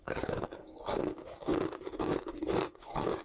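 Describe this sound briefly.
Biting and chewing a hard, brittle, translucent purple snowflake-shaped treat.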